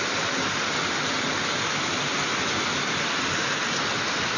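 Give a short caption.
Heavy rain falling, a dense, steady hiss.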